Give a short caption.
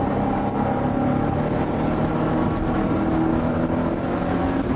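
1979 Porsche 930 Turbo's air-cooled turbocharged flat-six heard from inside the cabin, pulling hard at speed, its pitch climbing through the gears.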